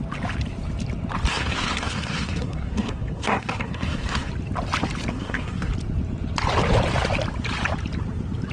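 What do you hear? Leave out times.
Shallow muddy water splashing and sloshing in irregular bursts as bare feet wade and hands grope through it, over a steady low wind rumble on the microphone.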